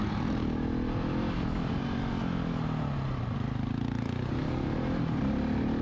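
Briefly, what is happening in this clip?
Large single-cylinder off-road motorcycle engine being ridden, its pitch rising and falling again and again as the throttle is opened and closed.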